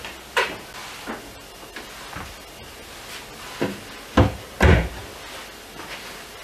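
Solid pine cupboard door being handled: a few light wooden knocks and clicks, then two sharp louder knocks a little after halfway as the door bumps shut against the frame.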